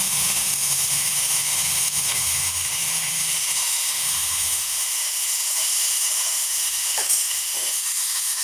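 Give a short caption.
Seasoning frying in oil in a small nonstick pan, sizzling.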